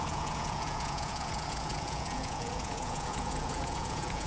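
Small hand-built model steam engines running on compressed air: a steady, fast mechanical ticking over a hiss and a low hum.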